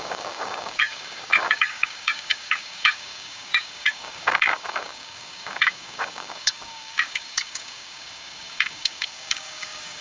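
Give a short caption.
Two-stroke chainsaw revving as it cuts through a log, its pitch rising and falling.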